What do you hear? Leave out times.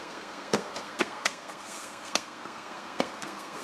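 Dough being handled on a metal baking tray: scattered knocks and slaps of hands, dough and tray over a steady background noise.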